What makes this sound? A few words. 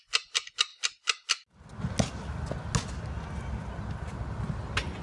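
basketball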